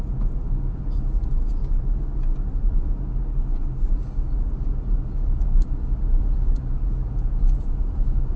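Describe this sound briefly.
Steady low rumble of a moving car, heard from inside its cabin by a windshield dashcam.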